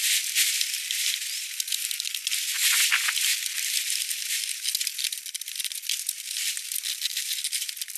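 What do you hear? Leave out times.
Old sealant around a Ford E350 van's fixed rear window crackling and tearing as the glass is pushed out of its frame, a dense run of small clicks and snaps.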